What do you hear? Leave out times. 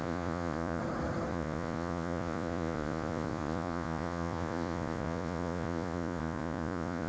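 Montreal Metro AZUR rubber-tyred train running between stations, heard from inside the car: a steady rumble of tyres on the track with several humming motor tones.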